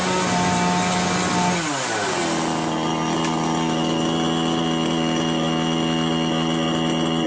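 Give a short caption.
KisanKraft KKC SP6522 two-stroke petrol chainsaw idling steadily.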